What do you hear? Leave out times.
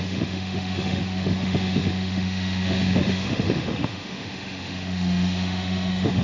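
Kubota DC70 Plus rice combine harvester's diesel engine running steadily as the machine cuts and threshes rice, with a steady whir from the machinery. Irregular low thumps run through it as the machine works through soft, boggy mud.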